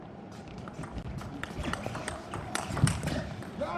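A table tennis doubles rally: irregular sharp clicks of the celluloid ball off rubber-faced rackets and the tabletop, with sneakers squeaking and shuffling on the court floor.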